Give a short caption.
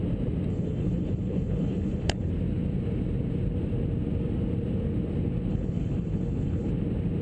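Steady cabin noise of an Airbus A320-family airliner on approach, heard inside the cabin: the jet engines and rushing air as a low, even rumble.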